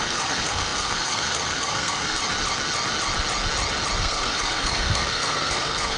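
Sewing Genie mini sewing machine running steadily, its small electric motor driving the needle through the fabric.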